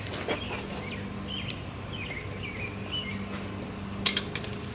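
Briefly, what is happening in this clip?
Birds chirping over and over in the background, with a few sharp clicks and taps as a small TPMS valve-stem sensor is handled and fitted to the wheel rim.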